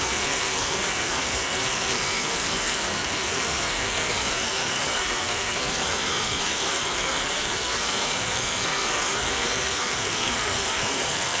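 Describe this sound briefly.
Vacuum-forming equipment running: a steady rushing air hiss from its motor.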